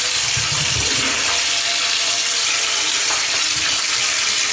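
Kitchen tap running in a steady stream into a stainless steel sink while bananas are rubbed and turned under the water, with a few soft knocks about a second in.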